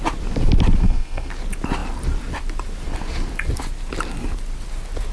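Hands handling a broken-apart burger over a paper plate: small wet clicks and rustles of bun, patty and lettuce being picked up and pressed together, with one louder low bump a little under a second in.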